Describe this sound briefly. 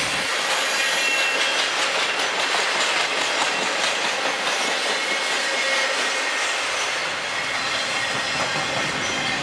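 A circus train's loaded flatcars rolling past close by: a steady rumble of wheels on rail.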